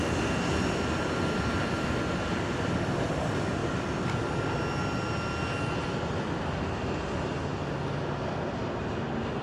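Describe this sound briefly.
Freight train's covered hopper cars rolling away on jointed track, the rumble slowly fading.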